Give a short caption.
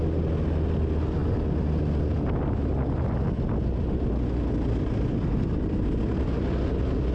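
Honda 450's single-cylinder four-stroke engine running at a steady throttle while the bike is ridden along a gravel trail.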